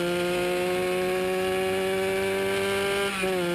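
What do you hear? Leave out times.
Kawasaki KR150's single-cylinder two-stroke engine pulling hard.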